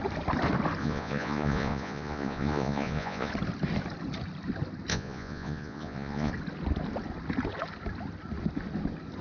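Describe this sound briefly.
Shallow creek water rushing and gurgling over rocks close by, an uneven, constantly changing splashing wash.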